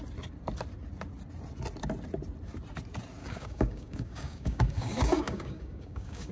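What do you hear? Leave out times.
Plastic bag crinkling and cardboard and plastic packaging rustling and scraping as new suspension parts are handled and unpacked, with scattered sharp clicks and knocks.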